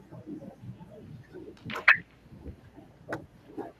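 Pool hall background murmur with sharp clicks of billiard balls striking: a loud one about two seconds in and a smaller one about a second later.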